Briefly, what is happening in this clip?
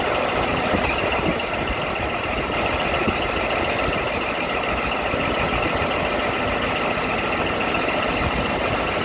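Scania P-series truck's diesel engine idling steadily, with a low rumble and a steady higher whine over it.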